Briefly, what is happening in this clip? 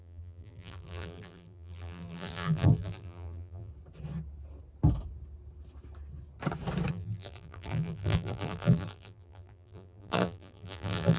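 Clear plastic packaging bags crinkling and rustling as they are handled, broken by several sharp taps of paper boxes and cards being set down on the table.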